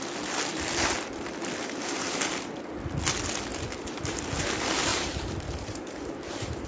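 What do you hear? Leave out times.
Rustling and crinkling of embroidered organza fabric and its packaging as the dress pieces are handled and lifted out of their box.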